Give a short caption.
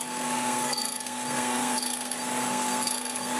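Cylinder-honing machine running its stones in a bore of a Nissan VQ35 V6 block fitted with a torque plate. It gives a steady motor whine.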